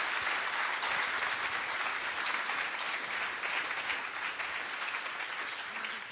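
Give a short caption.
Audience applauding.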